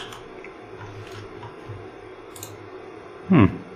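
A few faint clicks at a computer, the sharpest cluster at the very start and single softer ones later, over a low steady hiss.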